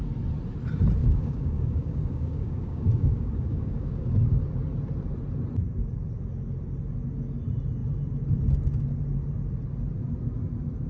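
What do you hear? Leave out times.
Cabin sound of a Mercedes A200d diesel hatchback on the move: a steady engine and road rumble while cruising, with a few brief thumps along the way.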